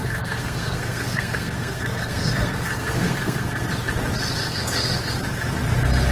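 Steady low engine hum, growing a little louder near the end, with a few faint clicks and rubs of fingers handling a small plastic toy plane.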